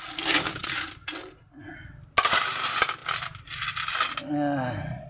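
Hard snail shells clattering and rattling against an aluminium pot and wok as a load of snails is poured in. The clatter comes in two long pours with a short pause between them.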